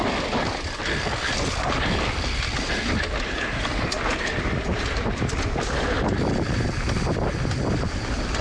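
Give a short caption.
Mountain bike descending a dry, dusty dirt trail at speed: wind buffeting the microphone over the tyres running on loose dirt, with frequent knocks and rattles from the bike over bumps.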